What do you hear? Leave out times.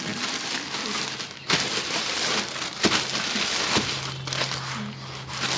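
Plastic courier mailer bag crinkling and rustling as hands press, lift and turn it over, with many irregular crackles.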